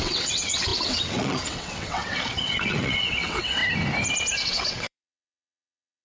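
Outdoor nature ambience of birds chirping and whistling over a faint background, with two short low sounds, cutting off abruptly to silence about four and a half seconds in.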